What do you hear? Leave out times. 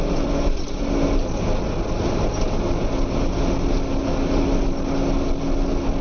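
Optare Solo bus with its MAN diesel engine running, heard from inside the passenger saloon.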